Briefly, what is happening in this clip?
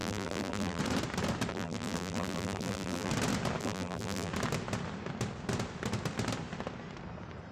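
Fireworks finale.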